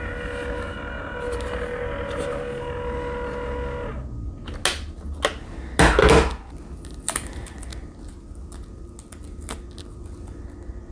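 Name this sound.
label maker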